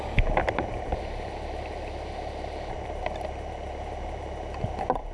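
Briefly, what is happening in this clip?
Underwater scooter (diver propulsion vehicle) motor running with a steady whine underwater.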